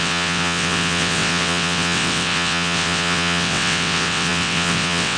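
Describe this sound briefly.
Cessna 172N's four-cylinder Lycoming O-320 engine and propeller droning steadily in flight, under a heavy, even rush of airflow over an outside-mounted microphone.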